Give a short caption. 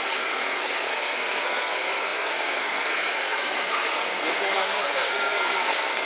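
Match splint chopping machine running, a loud steady mechanical noise with no distinct strokes standing out.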